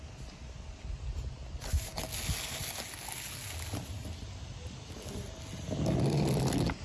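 Hot Wheels Battle Cat toy monster truck handled on a wooden ramp: scraping and a few light clicks as it is moved, then a louder rubbing rumble a little before the end as its rubber tyres are rolled across the wood.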